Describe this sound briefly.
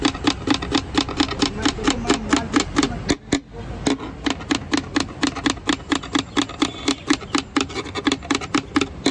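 Knife chopping vegetables finely on a cutting board.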